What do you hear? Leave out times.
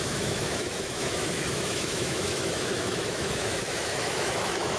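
Lake Superior storm waves breaking and crashing in heavy surf, with strong wind on the microphone.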